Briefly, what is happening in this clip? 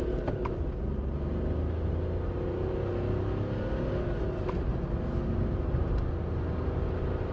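Volkswagen Polo 1.4 TDI three-cylinder turbodiesel, heard from inside the cabin, accelerating hard from a standstill through the gears. The engine note rises through each gear and drops back at each shift, over a steady low rumble of road noise.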